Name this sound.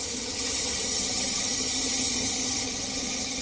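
air compressor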